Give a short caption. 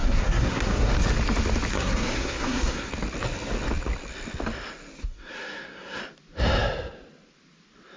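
Wind buffeting a helmet-mounted action camera's microphone, mixed with tyre roar and clattering from a mountain bike descending a fast, rough trail.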